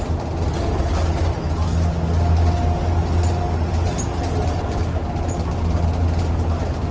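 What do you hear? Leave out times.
Single-deck bus with a Cummins ISBe185-30 diesel engine running under way: a steady low engine drone over road noise.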